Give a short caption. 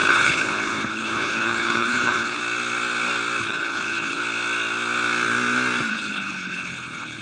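Dirt bike engine running along a trail, its pitch rising and falling with the throttle.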